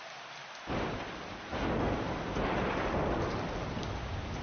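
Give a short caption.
Thunderstorm: steady heavy rain with repeated thunder claps that each roll away, two to four per cycle.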